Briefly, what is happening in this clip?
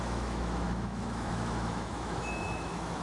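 Floodwater rushing down a concrete river channel, mixed with road traffic noise.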